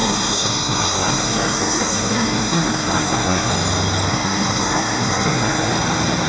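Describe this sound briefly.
Steady city traffic at a busy multi-lane intersection: many cars driving through.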